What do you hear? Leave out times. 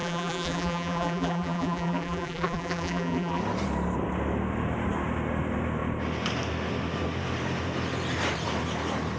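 Go-kart engine running hard under the driver, heard onboard, its pitch rising and falling gently with the throttle through the corners, over a steady haze of tyre and wind noise.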